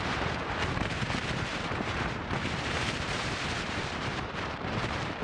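Windstorm wind blowing across the camera's microphone: a loud, continuous rush of noise that swells and eases a little from moment to moment.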